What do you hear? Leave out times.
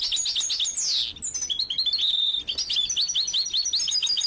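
European goldfinch singing loud and close.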